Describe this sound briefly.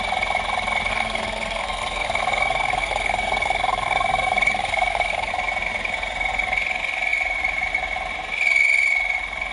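Small mill-drill, run near its lowest speed on a 500 W motor, with an end mill cutting Uddeholm Sleipner tool steel: a steady high whine over the grinding hiss of the cut.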